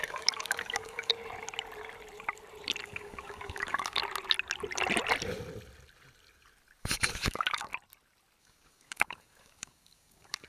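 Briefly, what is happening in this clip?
Water bubbling and sloshing picked up by an underwater camera, with scattered small clicks.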